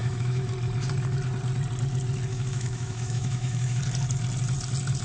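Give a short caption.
Boat's outboard motor running at a steady speed, a constant low drone, with water washing along the hull.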